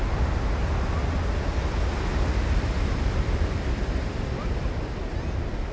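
Ocean surf washing steadily onto the beach, with a low wind rumble on the microphone. A few faint short high chirps come near the end.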